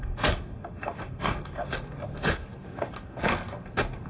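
Punches with wrapped fists landing on a makiwara, a padded striking board on a wooden post: four sharp hits about a second apart, with fainter knocks between them.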